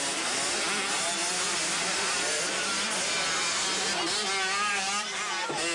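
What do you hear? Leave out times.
Several motocross bikes racing on a dirt track, their engines revving up and down with a constantly wavering pitch as they pass, corner and jump.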